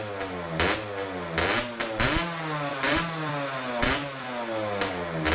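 Honda Nova Dash 125 two-stroke single through a DBS expansion-chamber exhaust, revved in about seven quick half-throttle blips. Each blip shoots up sharply with a crackle and then falls back toward idle.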